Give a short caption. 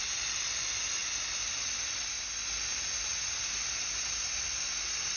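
Aerosol can of silicone spray hissing steadily as its nozzle is held down, coating plywood with a waterproofing layer.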